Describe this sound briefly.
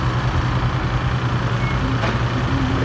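A steady low engine hum, like a road vehicle idling, over outdoor street noise.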